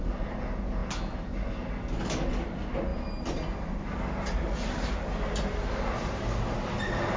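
Inclined elevator cabin with a steady low rumble and a few sharp clicks as it arrives and its doors slide open. A thin high whine starts about halfway through, and the station's noise grows near the end.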